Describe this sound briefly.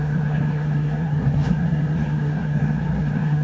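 Steady low background hum.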